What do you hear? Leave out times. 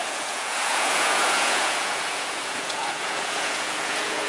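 Small waves breaking and washing up on a sandy shore.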